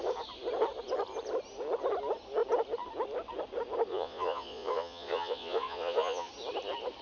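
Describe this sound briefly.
Breeding chorus of many male moor frogs (Rana arvalis) calling through their vocal sacs: a dense mass of rapid, overlapping low pulses.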